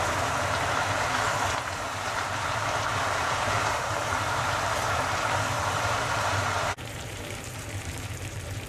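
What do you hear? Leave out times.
Greens sizzling in a hot frying pan, a steady hiss over a low hum.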